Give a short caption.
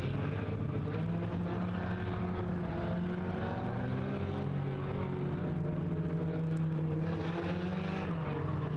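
Several Pure Stock four-cylinder dirt-track race cars lapping the oval together. Their engine notes overlap, each rising and falling in pitch as the cars accelerate down the straights and lift for the turns.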